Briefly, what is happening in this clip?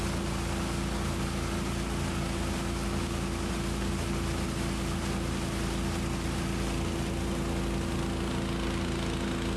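Small motorboat's engine running steadily under way, with water rushing and splashing along the hull.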